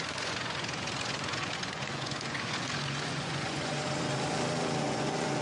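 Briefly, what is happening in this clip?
Go-kart engines running on the track, a steady drone whose pitch shifts up and down as the karts speed up and slow down.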